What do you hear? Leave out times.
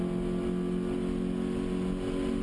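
Hyundai Excel race car's four-cylinder engine at racing speed, heard from inside the cabin. It is held high and steady.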